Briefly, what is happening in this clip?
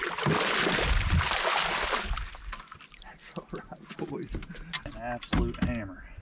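Water splashing as a hooked largemouth bass thrashes beside a bass boat and is scooped up in a landing net, with sharp knocks and rattles against the boat.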